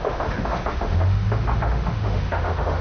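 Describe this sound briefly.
Safari truck driving, its engine running with a steady low drone under a constant irregular rattling and clattering of the vehicle.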